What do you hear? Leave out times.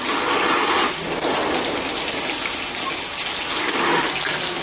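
Puli puppies eating from a shallow bowl: irregular wet smacking, chewing and lapping clicks.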